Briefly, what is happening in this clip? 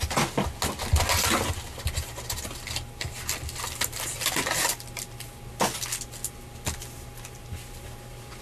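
Hands handling foil trading-card packs and cardboard hobby boxes on a table: scattered taps, knocks and rustles at irregular moments, over a steady low hum.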